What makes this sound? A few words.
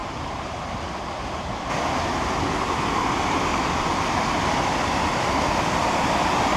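waterfall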